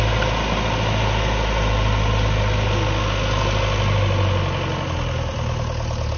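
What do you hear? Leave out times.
JCB 3DX backhoe loader's diesel engine running steadily with a low, even hum.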